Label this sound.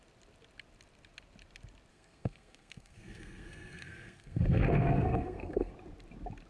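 scuba breathing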